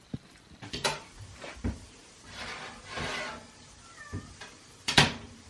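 A metal baking tray scrapes out of a small countertop electric oven, with knocks and clatter of the tray and oven door, a short squeak about four seconds in, and a sharp clack, the loudest sound, near the end.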